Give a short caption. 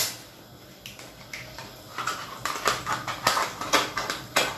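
Plain yogurt being scraped out of its plastic pot into a glass mixing bowl.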